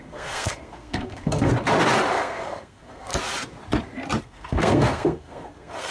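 Pages of a big book being turned by hand, one after another: several papery swishes and rustles, the longest about one and a half seconds in.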